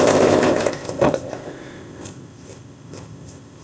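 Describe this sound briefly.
Electric sewing machine stitching through plush fabric in bursts.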